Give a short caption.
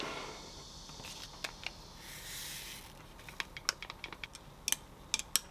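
A tall glass of water with kombucha powder being stirred.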